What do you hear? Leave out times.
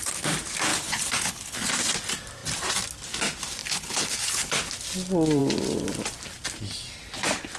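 Packing material being crinkled and pulled apart by hand during unpacking, in a string of irregular crackles and rustles.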